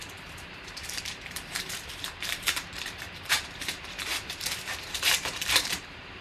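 The foil wrapper of a Panini Optic basketball card pack being torn open and crinkled by hand: a rapid run of sharp crinkles and crackles that starts about half a second in and stops shortly before the end.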